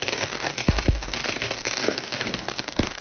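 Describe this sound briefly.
Firecrackers going off.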